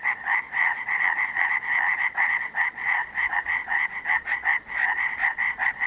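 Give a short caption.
Dense chorus of many frogs calling together, a loud, fast, evenly pulsing trill.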